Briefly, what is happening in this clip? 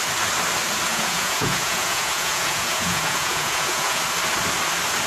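Pinakbet vegetables (eggplant, squash and string beans) sizzling steadily in a stainless steel pan over a gas burner as they are stir-fried, with a few faint light knocks scattered through.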